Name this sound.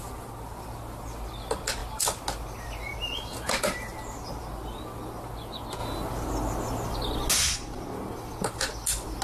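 air rifle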